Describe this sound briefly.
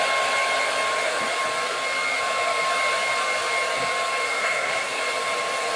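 Handheld hair dryer running continuously: a steady rush of blown air with a constant high motor whine.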